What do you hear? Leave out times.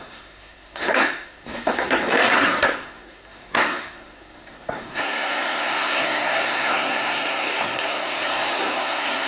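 A few short scrapes and rustles.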